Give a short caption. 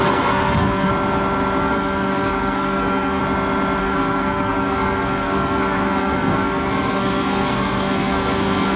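Kawasaki C751B MRT train running at steady speed, heard from inside the carriage: a constant rumble with a steady motor whine.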